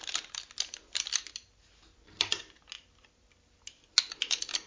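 Plastic eyeglass frames clicking and rattling against each other in short clusters as several stacked pairs are put on and adjusted on the face.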